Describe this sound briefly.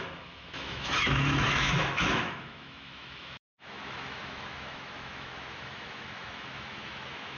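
Power tools at work on a build.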